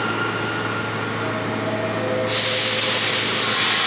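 R46 subway train at the platform, giving a steady low hum. About two and a half seconds in, a sudden hiss of air starts and grows louder near the end.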